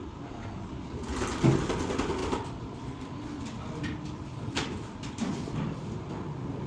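A small quadruped robot dog's leg servos whirring and its feet clattering on the concrete floor as it steps round to turn in place, busiest about one and a half seconds in, followed by a few single clicks of footfalls.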